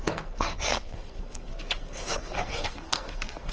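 Sucking and slurping at a cooked crayfish held to the mouth, with short irregular rubbing and scraping from disposable plastic gloves and shells. Near the end, a gloved hand rustles as it reaches for another crayfish.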